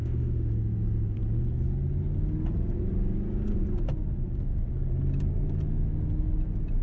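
Audi R8's V10 engine heard from inside the cabin, pulling away and accelerating hard in the low gears. Its pitch climbs for about four seconds, dips once as it shifts up a gear, then runs on steadier.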